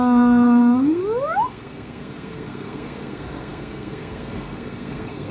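A child's voice holding one long, level hummed note, then sliding steeply up in pitch and breaking off about one and a half seconds in.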